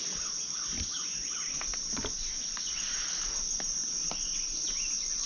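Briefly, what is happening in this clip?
Steady, high-pitched chorus of insects such as crickets, with faint scattered ticks and rustles beneath it.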